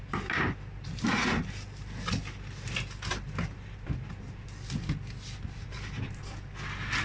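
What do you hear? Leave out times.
A cardboard box being opened by hand.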